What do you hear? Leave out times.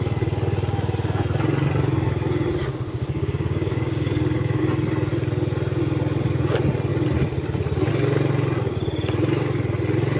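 Motorcycle engine running at a steady speed while being ridden.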